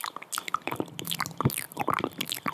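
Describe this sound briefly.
Close-miked ASMR mouth sounds: rapid clicking and smacking of lips and tongue right at the microphone.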